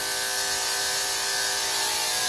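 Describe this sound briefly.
Corded electric dog-grooming clippers running steadily with a constant pitched hum, the blade being run through a small dog's coat in a final trim.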